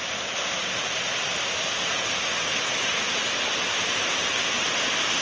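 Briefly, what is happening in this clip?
Spring-fed waterfall pouring over a rock face into a shallow pool, running at an unusually heavy flow: a steady rush of falling and splashing water.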